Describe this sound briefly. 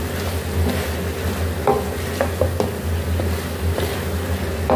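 Wooden spoon stirring shredded cabbage, chicken and vegetables as they stir-fry in a metal pan, with irregular scrapes and knocks of the spoon against the pan over a steady low hum.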